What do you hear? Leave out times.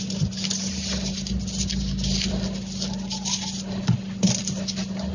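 Soft crinkling and rustling of disposable plastic gloves handling and tying strips of soft dough.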